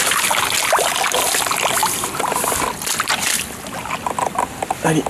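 A hooked mirror carp splashing and thrashing at the surface close to the bank as it is drawn over the landing net: irregular splashes, with two sharper ones a little past two and a half seconds in.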